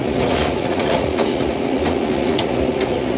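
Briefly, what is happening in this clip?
Hydraulic excavator's diesel engine running steadily as the machine digs, with a few short knocks.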